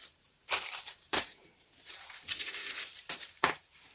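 Thin plastic Stampin' Up! decorative masks (stencils) crackling and rustling as they are handled and flexed, in a handful of short crinkly bursts.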